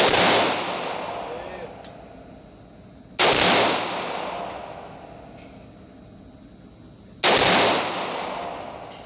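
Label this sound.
rifle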